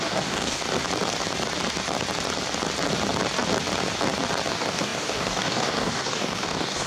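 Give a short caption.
Steady, even hiss of falling rain, unbroken throughout.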